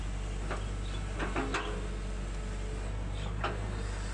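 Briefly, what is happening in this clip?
Hitachi 120 excavator's diesel engine running steadily while the arm and bucket dig mud out of a ditch. The hydraulics whine, rising and falling as the arm moves, and there are scattered knocks and clunks from the bucket and linkage.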